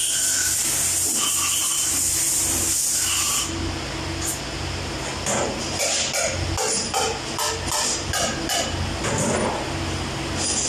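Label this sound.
hand tools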